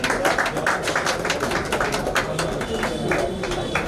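Scattered hand clapping from a small crowd, irregular claps over indistinct chatter.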